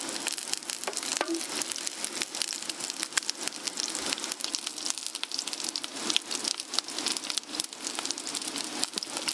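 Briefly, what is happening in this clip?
Steady rain, a dense, even spread of many small drop hits on a nearby surface.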